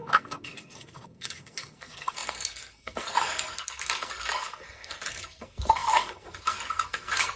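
Small plastic toy dishes, cups and toy food pieces clicking and clattering as they are picked up and set down: an irregular run of light clicks and rattles.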